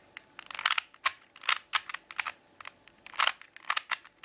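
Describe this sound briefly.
Plastic 3x3 Rubik's cube being turned by hand, its layers clicking as they snap round.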